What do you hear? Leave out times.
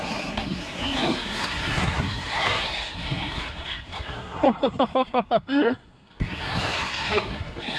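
Brushless electric motors of 6S Arrma RC monster trucks whining, the pitch rising and falling with the throttle.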